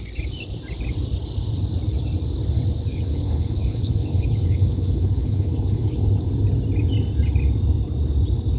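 Outdoor garden ambience: a steady high insect hiss over a low rumble, with scattered clusters of short high chirps.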